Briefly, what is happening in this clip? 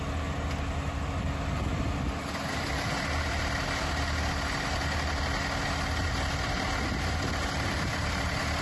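Four-cylinder engine of a tracked telescopic access platform running steadily while its hydraulics work the outriggers and boom.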